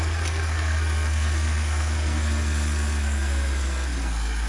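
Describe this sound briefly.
Diesel engine of a small crawler bulldozer running steadily while it works.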